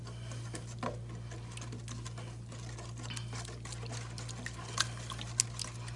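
Black plastic spoon stirring a runny glue-and-borax slime mixture in a stainless steel bowl: soft wet squelching with faint, irregular ticks of the spoon against the metal, a couple of them sharper near the end.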